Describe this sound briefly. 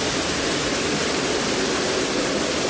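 Steady rush of water from the stream's cascade, an even hiss that does not change.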